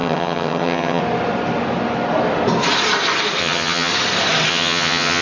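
Hypertherm Powermax plasma torch on a CNC table: a steady rush of air through the torch, then about three seconds in the arc strikes and cuts corrugated sheet metal with a loud, steady hiss.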